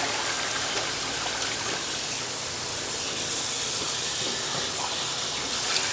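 Tap water running into a steel pot of lamb bones and ribs and spilling over the rim into a stainless steel sink, a steady rushing as gloved hands turn the meat. The bones are being rinsed to flush out leftover meat scraps.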